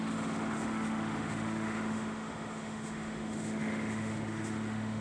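Steady low drone of a distant motor, holding one pitch and slowly fading a little. A single sharp click comes near the end.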